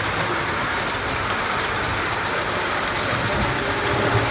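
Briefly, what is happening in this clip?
O-gauge model freight train running past on three-rail track.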